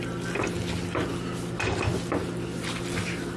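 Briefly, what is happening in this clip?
A utensil knocking and scraping against a plate while pulling apart cooked chicken.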